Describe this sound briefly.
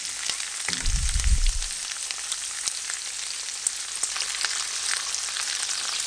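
Squid frying in melted butter in a nonstick frying pan: a steady sizzle with fine crackling spatters that grows louder as the squid cooks.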